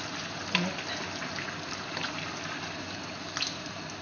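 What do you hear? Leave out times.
A wooden spoon stirring rice and chicken in a pot of liquid, with a handful of light, sharp knocks of the spoon against the pot over a steady hiss.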